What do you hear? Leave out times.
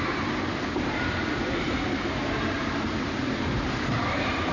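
Indistinct, high-pitched voices calling here and there over a steady low rumble of background noise; no clear words.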